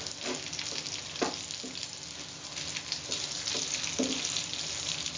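Chicken pieces sizzling in hot oil in a frying pan, with a couple of short knocks as a wooden spatula turns the pieces.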